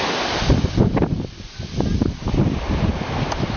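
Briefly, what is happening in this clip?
Small waves breaking and washing up onto a sandy beach, with wind buffeting the microphone in gusts.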